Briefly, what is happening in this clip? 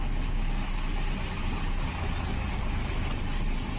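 Heavy diesel engines of a container truck and port handling machinery running steadily.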